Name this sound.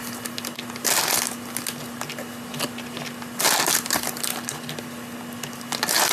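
foil pie pan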